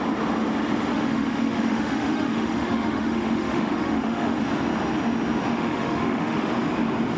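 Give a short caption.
Jet airliner engines running at taxi power, heard as a loud, steady drone.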